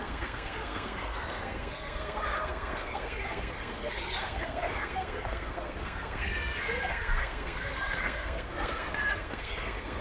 Eversten Holz, Oldenburg - kids marathon in the forest
Brunnenlauf marathon, a flock of kids passing-by in the forest
(Sony PCM D50, Primo EM172)
Oldenburg, Germany, June 2015